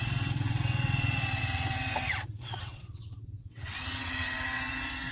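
Volvo RC model excavator's electric motors whining as the arm and bucket move, in two runs: each starts with a short rise in pitch and then holds steady, with a break of about a second and a half a little over one and a half seconds in.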